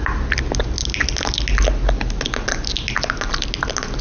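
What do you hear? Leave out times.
Close-miked ASMR mouth sounds.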